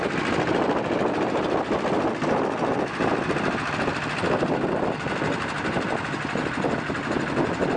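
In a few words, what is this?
tractor engine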